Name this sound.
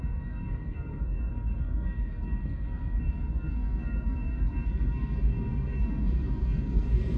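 freight train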